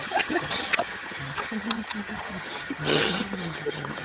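A low man's voice making short wordless vocal sounds, in brief stretches, with a short rush of noise about three seconds in.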